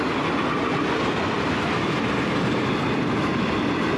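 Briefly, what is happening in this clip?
Grain hopper wagons of a freight train rushing past at speed.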